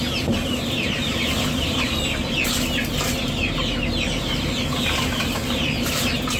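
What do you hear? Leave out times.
A brooder full of chicks peeping continuously over a steady machine hum, with a few louder scrapes and knocks as a scraper works droppings off a tray.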